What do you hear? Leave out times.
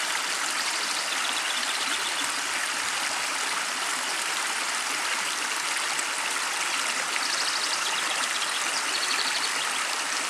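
Creek water running and splashing over rocks and a small log dam, a steady rushing.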